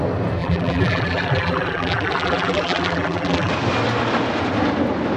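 A formation of KAI T-50B Golden Eagle jets flying overhead: a loud, steady jet roar with a faint whine that falls slowly in pitch as they pass.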